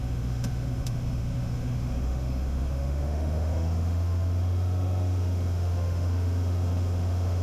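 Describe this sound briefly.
Piper Arrow's engine and propeller heard from inside the cockpit during a touch-and-go: a steady low drone through the landing roll.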